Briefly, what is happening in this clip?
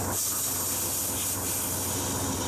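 A 1963 Flxible bus engine idling steadily with its air system under pressure.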